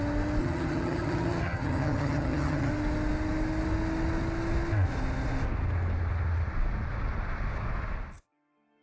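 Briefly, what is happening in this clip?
Exhaust of an Audi RS5's twin-turbo V6 under hard acceleration, the pitch climbing through each gear and dropping sharply at four quick upshifts. Wind rushes over the microphone as the speed builds, and both settle after the last shift.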